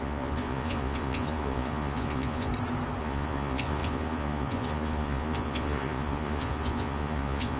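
Scattered light clicks and taps of mechanical pencils, among them a Rotring Tikky, being handled and knocked together, with a sharper click near the end.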